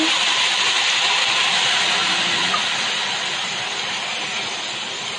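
Liquid sauce poured into a hot wok of noodles, sizzling with a steady hiss that is loudest at first and fades gradually over several seconds.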